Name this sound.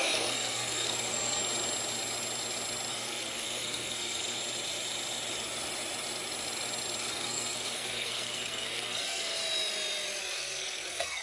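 mitre saw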